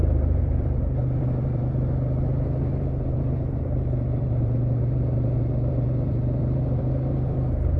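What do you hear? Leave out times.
2023 Honda Transalp XL750's parallel-twin engine running at a steady cruise, its note shifting slightly a few times with small throttle changes, over steady tyre noise on gravel.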